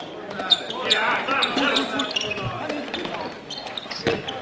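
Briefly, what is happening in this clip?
Handball match on a wooden sports-hall floor: the ball bouncing and striking repeatedly, mixed with players' voices calling out on the court.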